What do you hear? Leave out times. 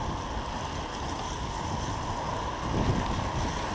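Steady wind and wet-road tyre noise from riding a bicycle in the rain, picked up by a helmet camera.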